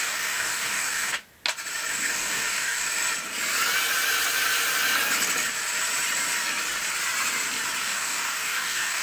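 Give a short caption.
Small electric motor of a home-built Lego minigun whirring as it drives the spinning barrel through plastic gears.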